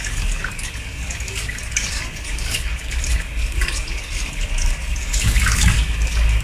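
Tap water running into a sink while mackerel pieces are washed by hand, with small splashes and sloshing throughout and a louder bout of splashing about five and a half seconds in.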